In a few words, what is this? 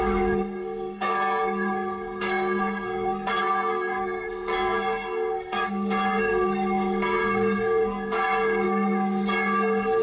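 church bell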